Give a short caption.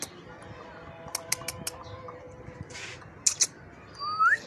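Siberian husky puppies suckling from their mother, with many scattered small wet clicks and smacks.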